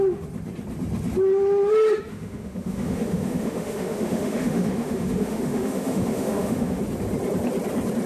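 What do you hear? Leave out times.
Narrow-gauge steam locomotive 99 7245, a 2-10-2 tank engine, running under steam, heard close from its front end.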